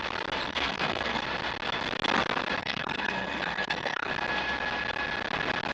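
Inside the cab of a Land Rover Series III 109 breakdown truck on the move: engine, drivetrain and road noise with body rattles and a steady high whine. A loud sharp knock comes a little over two seconds in.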